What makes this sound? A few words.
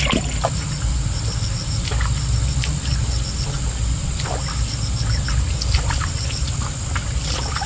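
insects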